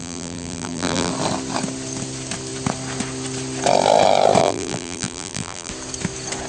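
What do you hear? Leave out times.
A pony's hoofbeats on dirt: scattered soft clip-clops.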